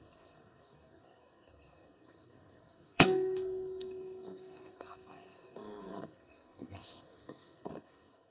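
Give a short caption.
Steady high chirring of insects.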